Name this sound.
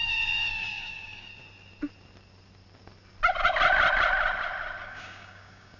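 animal call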